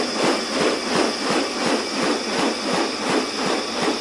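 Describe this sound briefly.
Male riflebird in courtship display.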